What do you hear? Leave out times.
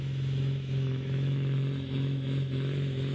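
Big John Deere tractor diesel engine running flat out under heavy pulling load, a loud steady drone that holds its pitch with small dips.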